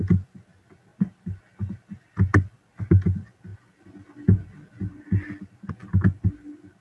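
Soft, irregular low thumps and clicks, a few a second, over a faint steady hum.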